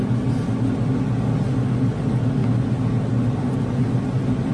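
A steady low mechanical hum with hiss, like a running kitchen fan or appliance. A couple of faint ticks of a knife slicing through grilled chicken onto a wooden board sound over it.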